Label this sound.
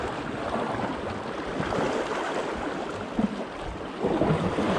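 sea waves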